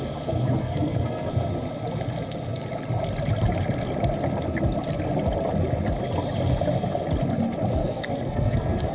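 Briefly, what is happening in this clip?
Underwater sound picked up through a camera housing: a steady, rough rushing and bubbling of water.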